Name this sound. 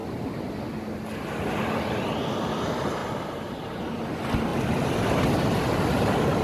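ocean waves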